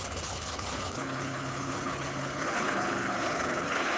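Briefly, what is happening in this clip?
Drag-racing car engines revving hard through a burnout and staging.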